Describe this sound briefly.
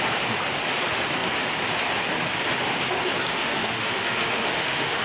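Steady rain falling: an even, unbroken hiss with a few faint ticks of single drops.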